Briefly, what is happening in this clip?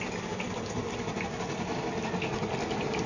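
Balls of brot goreng dough deep-frying in a wide pan of hot oil, a steady sizzle and bubbling.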